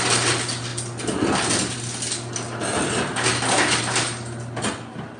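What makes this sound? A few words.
ice dispenser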